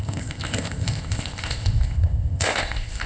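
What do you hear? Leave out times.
Clear plastic zip-top bag crinkling as it is handled.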